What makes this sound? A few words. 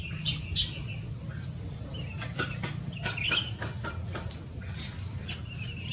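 bulbul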